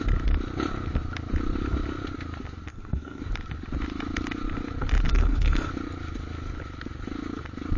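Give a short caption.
Dirt bike engine running at a fairly steady, low pace while riding a rough, muddy trail.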